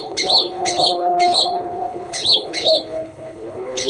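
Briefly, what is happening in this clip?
Crimson sunbird (sepah raja) calling.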